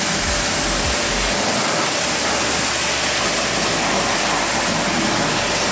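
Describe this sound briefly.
Pressure-washer spray hissing steadily as it blasts dirt off a car's rusty steel wheel and whitewall tyre.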